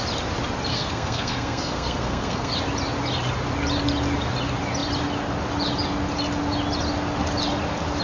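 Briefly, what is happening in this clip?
Small birds chirping in short, repeated calls over a steady wash of breeze.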